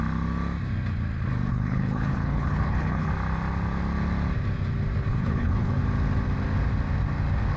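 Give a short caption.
Harley-Davidson V-twin motorcycle engine accelerating.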